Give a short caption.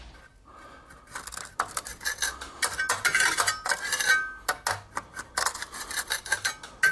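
Trowel scraping and pressing dry sand-and-cement mortar into the gap between a concrete lintel and the brickwork above: gritty scraping with many sharp clicks.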